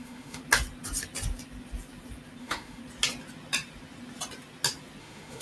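Deck of tarot cards being shuffled by hand: a string of about ten light, irregular clicks, stopping about five seconds in.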